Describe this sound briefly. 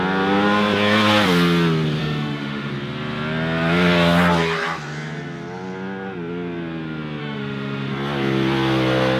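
Ducati Panigale V4 sport bike's V4 engine revving hard through a series of corners. The pitch climbs on each burst of acceleration and drops away on the shifts and roll-offs.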